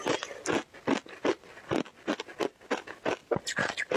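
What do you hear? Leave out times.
Crushed ice being chewed close to the microphone.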